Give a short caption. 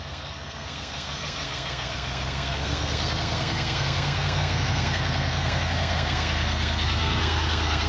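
Diesel engine of a heavily loaded log truck running under load as it crawls past at close range.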